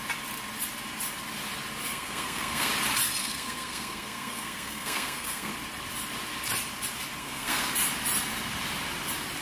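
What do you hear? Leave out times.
Vacuum skin packaging line running: a steady machine noise with scattered clicks and knocks of plastic trays being handled, and short pneumatic air hisses.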